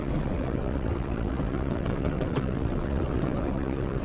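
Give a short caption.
Steady rumble of a moving train, with a few faint clicks from the wheels over the rails.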